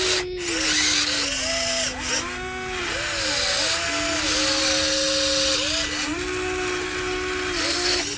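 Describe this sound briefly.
Electric motors of a radio-controlled Volvo EC160E model excavator whining as the boom, arm and bucket move.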